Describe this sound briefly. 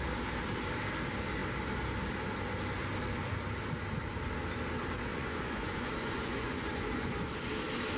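Jet engines of a taxiing Boeing 737 MAX 8 (CFM LEAP-1B turbofans) running at idle thrust: a steady rumble and hiss.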